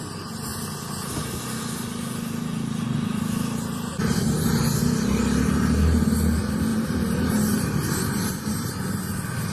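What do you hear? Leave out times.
Gas welding torch flame hissing steadily as filler rod is melted in to build up the bore of a Massey Ferguson tractor's differential housing.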